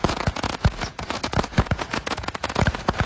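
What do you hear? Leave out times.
Homemade XL Roman candle gun, a bundle of Roman candles, firing without a break: a dense run of irregular pops and crackling as stars shoot out and burst overhead.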